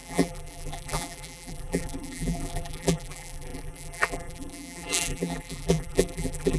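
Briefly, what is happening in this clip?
Scattered small clicks, knocks and rustles from fingers working push-on wire terminals off a power switch inside a metal power-supply chassis.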